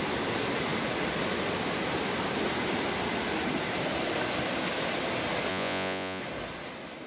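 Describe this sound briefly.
Flood-swollen muddy stream rushing fast over rocks.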